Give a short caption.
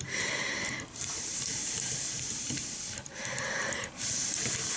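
A person blowing steadily on freshly inked fly-tying dubbing to dry the marker ink.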